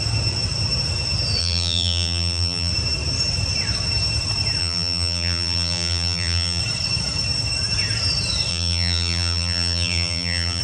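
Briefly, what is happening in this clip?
Forest ambience: a steady high-pitched drone of insects, with groups of short downward-sweeping bird calls now and then over a low rumble.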